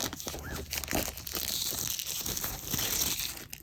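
Plastic shrink-wrap being peeled off a small retail box, crinkling and tearing, with one sharp crackle about a second in.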